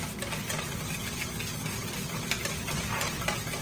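Wire whisk stirring thick, creamy ranch dressing in a stainless steel bowl, its wires clicking lightly and quickly against the metal.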